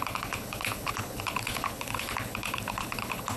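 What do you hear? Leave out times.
Keystrokes on a Chicory BLE mechanical keyboard: Boba-housing switches with UHMWPE stems in a POM plate, under SA keycaps. The typing is fast and continuous, with a few short pauses.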